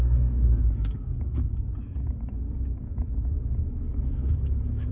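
Car interior noise while driving: a steady low rumble from the engine and the tyres on the road, louder for about the first second, with a few light clicks and rattles.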